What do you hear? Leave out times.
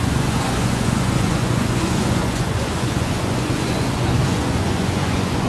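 Steady low rumble with a hiss of outdoor background noise at an even level, with a few faint high chirps.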